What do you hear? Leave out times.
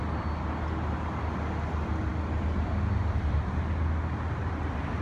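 Distant jet airliner's engines at takeoff power during its takeoff roll: a steady roar over a deep rumble.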